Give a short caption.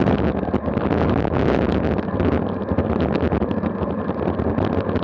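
Steady wind rushing and buffeting over a Garmin VIRB action camera's microphone on a road bike descending at about 20 to 27 mph.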